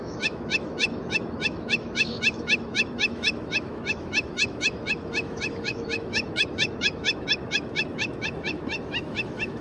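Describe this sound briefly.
Hamerkop calling.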